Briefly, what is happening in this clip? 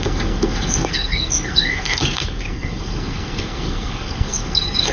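Knife chopping garlic cloves on a wooden board: scattered sharp taps of the blade.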